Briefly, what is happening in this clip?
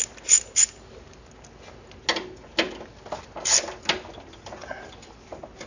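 Hand ratchet undoing small bolts under a drinking fountain's sheet-metal base plate: scattered clicks and scrapes.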